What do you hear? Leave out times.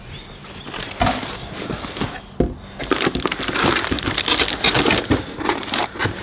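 Cardboard box handled and opened: flaps scraping and knocking.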